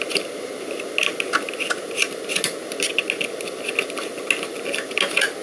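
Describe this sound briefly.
Screwdriver working small screws loose, a little at a time, giving irregular light clicks and scrapes.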